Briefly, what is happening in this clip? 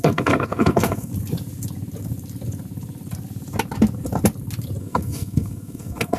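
Fishing tackle and line being handled on a boat.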